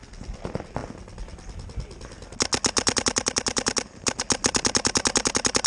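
Paintball marker firing close by in three rapid bursts of about a dozen shots a second, the first two each lasting over a second and the last short, after a few scattered single pops.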